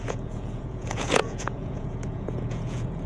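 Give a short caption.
Riding inside a moving bus: the steady low hum of the drivetrain.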